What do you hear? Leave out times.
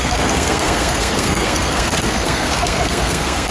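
Steady rain falling on a wet asphalt road and into a puddle: an even hiss with scattered ticks of single drops.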